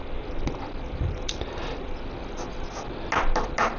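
Light taps and clicks of small metal folding-knife parts being handled as the knife is taken apart, with a quick run of sharper clicks near the end.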